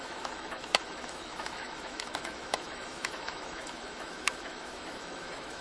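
Light, irregular clicks of computer controls being worked, over a faint steady hiss.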